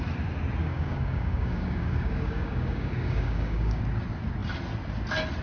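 Harley-Davidson CVO Road Glide V-twin engine idling with a steady low rumble. A brief higher-pitched sound comes in about four and a half seconds in.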